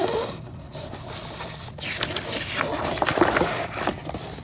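A page of a picture book being turned by hand, the paper rustling and crackling for a couple of seconds.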